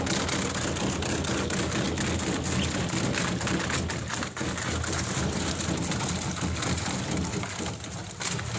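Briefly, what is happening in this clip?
Zeno wood grinder shredding a wooden pallet: the machine runs steadily under load with a low hum, while the rotor breaks the boards into chips in a dense, continuous crackle of splintering wood.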